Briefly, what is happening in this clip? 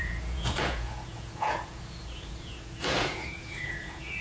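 Knife blade striking a plastic cutting board while dicing a tomato.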